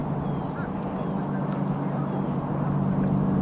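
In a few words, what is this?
motor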